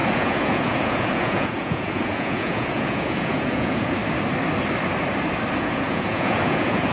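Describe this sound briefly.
Ocean surf washing onto a shore in a continuous, even rush of waves.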